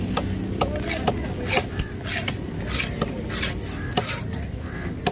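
A heavy broad-bladed fish knife chopping fish into chunks on a wooden block: sharp chops at irregular intervals, a few a second, with short scrapes of the blade. A steady low rumble runs underneath.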